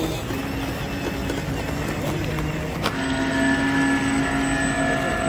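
Steady electric whine of radio-controlled model motors. A sharp click a little past halfway is followed by a louder, higher whine.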